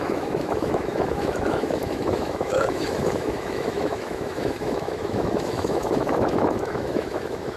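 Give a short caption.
Wind rushing over the microphone and road noise from an e-bike riding along a street.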